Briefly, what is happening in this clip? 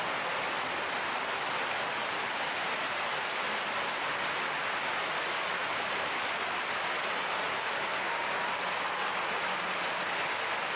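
Gentle surf washing on a beach, a steady even hiss of water.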